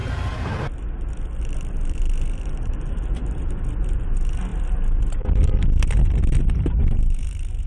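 Car driving noise: a steady low rumble of engine and tyres that swells louder, with a cluster of sharp knocks about five to six seconds in.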